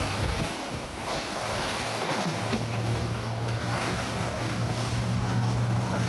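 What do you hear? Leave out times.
African elephant wading and splashing through shallow river water close by, water sloshing around her legs and trunk.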